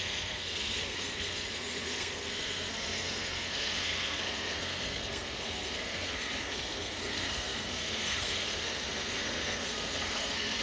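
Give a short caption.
Leonardo AW109SP helicopter running on the ground with its main rotor turning: a loud, steady turbine hiss and rush from its twin turboshaft engines.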